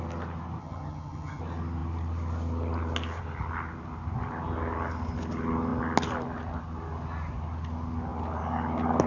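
A baseball smacking into leather gloves: a sharp pop at the very start, another about six seconds in as the pitch reaches the catcher's mitt, and one near the end as the return throw is caught. Under it runs a steady low mechanical hum.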